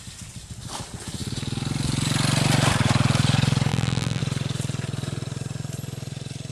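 A motorcycle engine passing by off-camera: it grows louder from about half a second in, is loudest around two and a half to three and a half seconds in, then slowly fades away.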